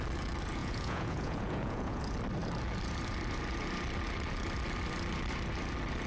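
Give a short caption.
Motorcycle engine running steadily while riding, under heavy wind rush and buffeting on the microphone.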